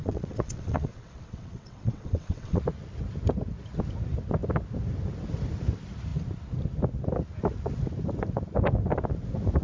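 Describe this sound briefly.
Wind buffeting the microphone on a sailing yacht's deck: a steady low rumble.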